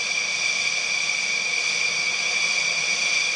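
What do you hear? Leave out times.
Aircraft jet turbine running at a constant speed, a steady high whine of several tones that holds without rising or falling.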